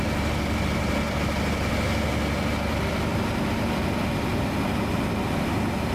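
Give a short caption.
Heavy tank-transporter trucks moving slowly at close range, their diesel engines running in a steady loud drone.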